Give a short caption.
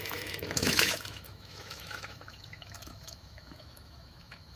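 Automatic transmission fluid draining from the transmission pan's drain hole, falling in a thin stream into a plastic bucket, faint and steady.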